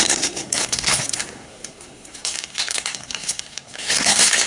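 Scissors snipping across the top of a plastic blind bag, followed by the bag crinkling as hands pull it open. The crinkling is loudest near the end, after a short lull around two seconds in.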